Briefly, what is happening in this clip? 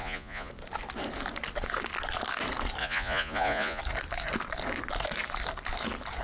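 Labrador retriever chewing and crunching raw duck, a dense run of irregular crunches, cracks and wet smacks at close range.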